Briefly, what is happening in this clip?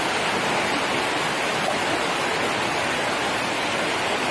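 Heavy rain falling steadily on trees, palm fronds and roofs: an even, unbroken hiss.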